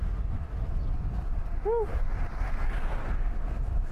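Steady rumble of wind on the microphone and tyre noise from a bicycle riding along a paved street, with a short "woo" from the rider about two seconds in.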